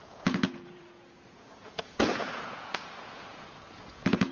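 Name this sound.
firework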